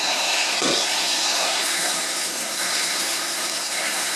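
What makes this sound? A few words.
water tap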